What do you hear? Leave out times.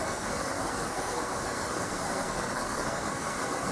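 Peppercorn A1 Pacific steam locomotive 60163 Tornado standing at a station platform with steam up: a steady, loud hiss and rumble of steam that does not change.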